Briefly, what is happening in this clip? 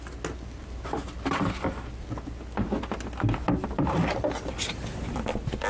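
Hands handling thin styrene plastic sheets and tools on a workbench cutting mat: irregular light taps, clicks and rustles.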